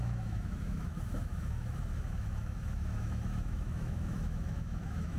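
JCB backhoe loader's diesel engine running with a steady low hum, with motorcycles passing close by.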